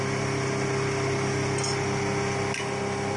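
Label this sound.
spray painting machine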